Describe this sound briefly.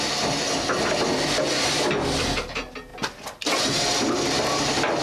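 KR Wilson flathead V8 power unit on steel casters being moved up an aluminum diamond-plate dock ramp onto a trailer: loud, continuous rumbling and rattling of the casters on the plate.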